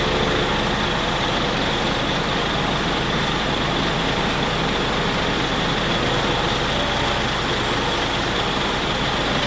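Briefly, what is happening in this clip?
DAF truck's diesel engine running steadily while it powers the hydraulic grab crane loading scrap metal, with a high steady whine over the engine.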